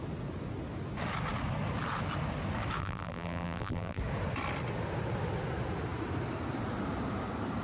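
A vehicle's rooftop side awning being swung out and opened: a run of irregular sharp clacks and scrapes from its aluminium arms and poles between about one and five seconds in, over the steady rush of a rocky river.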